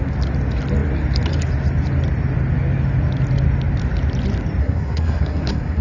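Steady low rumble with a faint even hum beneath it and a few faint ticks.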